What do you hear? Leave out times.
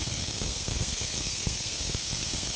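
Pressure cooker on a gas burner venting steam.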